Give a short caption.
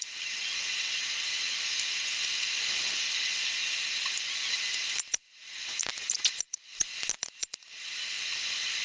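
Sped-up handling sounds of bassoon reed wrapping at a wooden table: scattered sharp clicks and taps of tools and cane, with stretches of a faint steady hiss.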